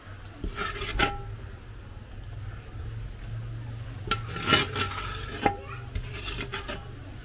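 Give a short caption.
A ceramic plate scraping and clinking against a large metal cooking pot as thick stew is scooped out and tipped into a ceramic dish.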